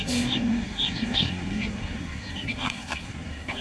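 Chicks about two weeks old peeping in a group: many short, high peeps, several a second, each falling slightly in pitch.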